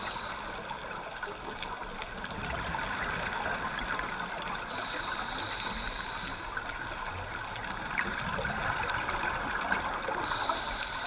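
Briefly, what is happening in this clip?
Scuba diver breathing through a regulator, heard underwater: a hissing inhale through the demand valve.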